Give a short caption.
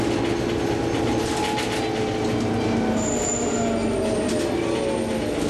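Scania OmniCity city bus running, heard from inside the passenger cabin: a steady engine and driveline hum with light interior rattles.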